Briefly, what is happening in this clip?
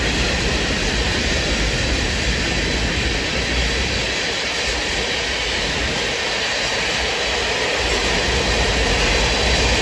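Freight train of open-top hopper cars (a rock train) rolling past.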